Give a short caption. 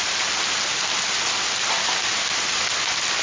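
Steady rain falling on a surface: an even hiss with an occasional sharper drop tick.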